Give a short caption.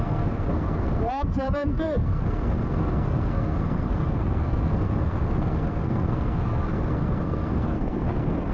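Bajaj Pulsar NS400Z's single-cylinder engine held at steady high revs at about 145–150 km/h, under heavy wind rush on the microphone.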